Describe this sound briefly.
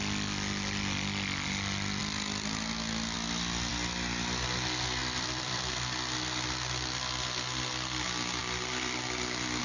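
Super stock pulling garden tractor's engine running hard under load as it drags a weight-transfer sled.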